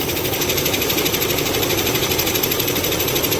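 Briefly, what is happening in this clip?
Helicopter running: a steady engine and rotor drone with a thin high whine over it.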